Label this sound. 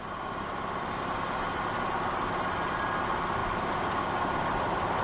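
road traffic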